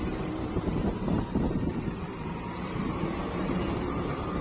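Two-wheeler engine running steadily at low road speed, with wind noise on the microphone and tyres hissing on a wet road.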